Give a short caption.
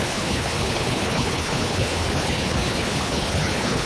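Steady rush of water: a shallow hill stream running over stones, with a waterfall plunging into a pool in a rock gorge.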